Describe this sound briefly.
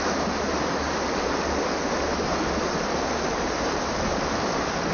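Steady rush of a fast-flowing river's current.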